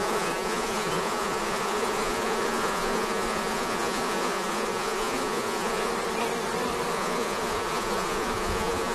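A honeybee swarm buzzing: a steady hum of many wings with a faint held pitch, unchanging throughout.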